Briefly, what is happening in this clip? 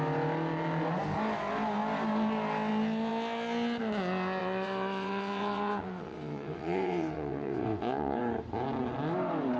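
Fiat 127 Sport rally and hillclimb cars' small four-cylinder engines revving hard over several separate passes. The engine note climbs as the car accelerates through the gears and drops with each shift and each lift for a corner.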